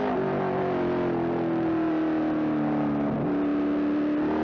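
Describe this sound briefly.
A Pro Stock (super late model) race car's V8 engine at racing speed, heard from inside the cockpit.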